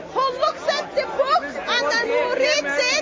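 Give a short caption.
Speech only: people talking, with voices at times overlapping.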